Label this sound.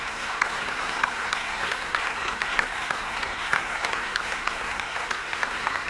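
audience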